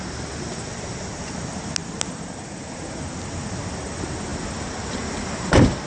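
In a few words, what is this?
car door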